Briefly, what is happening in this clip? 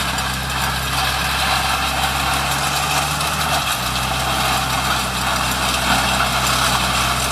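Diesel engine of a StrongBull sugarcane harvester running steadily under load as it cuts into standing cane, with a dense rushing noise from the stalks being cut and fed through.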